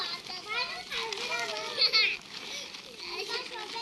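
Young children's high voices chattering and calling out at play, with one loud shout about two seconds in.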